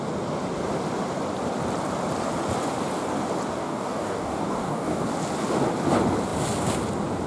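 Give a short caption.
Sea water washing against the breakwater, with wind buffeting the microphone.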